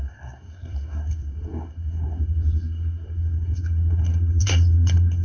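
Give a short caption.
Clicks and cracks of boiled crab shell being peeled and pulled apart by hand and bitten.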